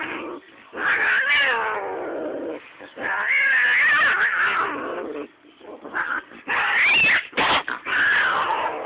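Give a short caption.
A cat yowling loudly again and again in long caterwauls that rise and fall in pitch.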